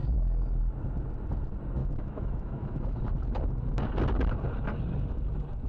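Motor vehicle driving, a steady low engine and road rumble with wind buffeting the microphone, and a louder rush of noise about three and a half seconds in.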